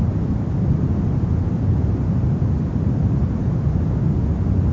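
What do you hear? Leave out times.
Steady pink noise played for sleep: an even, unbroken rush with most of its weight in the low end and no changes.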